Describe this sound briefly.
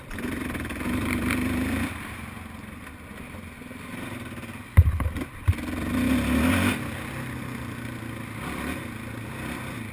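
ATV (quad) engine running and revving up and down in a hare scramble.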